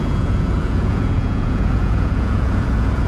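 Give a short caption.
Tour helicopter's rotor and turbine engine running steadily in cruise, heard from inside the cabin: a deep, even drone with faint steady whining tones above it.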